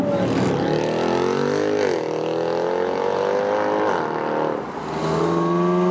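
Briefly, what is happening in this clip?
Several supercar engines accelerating hard one after another, each note climbing in pitch and dropping back at every upshift, with loud exhaust.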